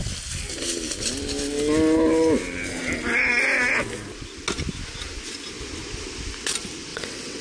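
A cow mooing once, one long call of about a second and a half, followed by a shorter, higher call. In the second half come a few sharp knocks of wood as branches are handled on a woodpile.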